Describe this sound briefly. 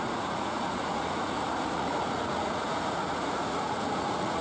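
A Sprinter diesel multiple unit approaching and running past, its underfloor diesel engines and wheels on the rails making a steady rumble that swells slightly as it comes alongside.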